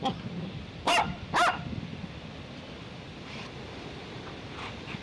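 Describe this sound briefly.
Small black-and-tan dachshund barking.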